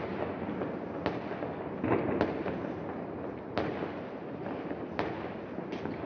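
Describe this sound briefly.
Fireworks going off: a continuous background of distant bangs and crackle.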